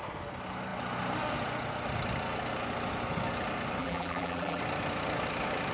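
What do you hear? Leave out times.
Honda GX390 single-cylinder engine of a portable band sawmill running steadily under load as the band blade cuts through a log.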